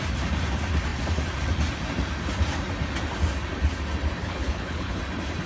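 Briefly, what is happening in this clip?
Freight cars of a passing train (covered hoppers.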